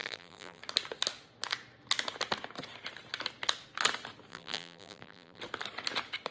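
Plastic pickle pouch crinkling and crackling in the hands as it is handled and pulled open at the top.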